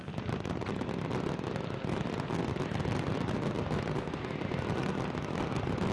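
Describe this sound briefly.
Dense fireworks finale barrage.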